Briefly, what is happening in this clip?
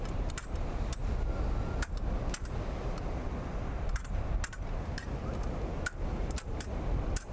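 Cup-hilted stage swords clashing blade on blade in a rehearsed fight.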